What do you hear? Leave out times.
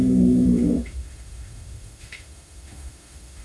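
Cat growling low over a snake it has caught, guarding its prey.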